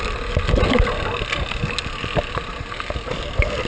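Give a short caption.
Muffled underwater ambience picked up by an action camera in its waterproof housing: a steady wash of water noise with scattered knocks and clicks.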